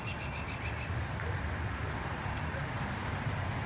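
A bird's rapid trill of short high chirps for about the first second, faint over a low steady rumble, with a few faint clicks later on.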